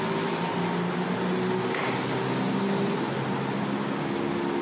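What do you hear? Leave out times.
Metro train standing at the platform, its equipment giving a steady hum of several tones that shift in steps.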